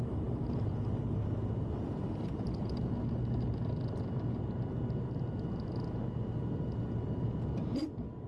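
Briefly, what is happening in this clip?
ATR 72-500 turboprop's Pratt & Whitney PW127 engines and propellers at takeoff power, a loud steady drone with a deep propeller hum, heard from inside the cabin.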